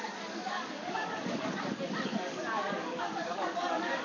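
Several people's voices talking over one another, with no break.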